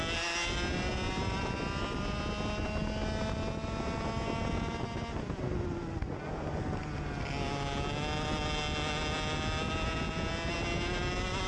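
Racing kart engine at full throttle, heard onboard, its pitch climbing steadily down the straight, then falling away about five seconds in as the driver lifts off for a corner, and climbing again with another brief lift near the end.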